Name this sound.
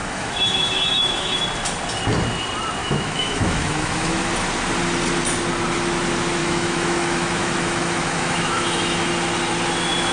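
car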